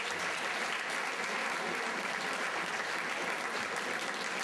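A theatre audience applauding steadily, a dense clapping of many hands for the cast's curtain call.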